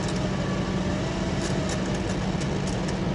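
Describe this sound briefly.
Steady low hum inside a car cabin with the air conditioning running, with a faint wavering whine in the background.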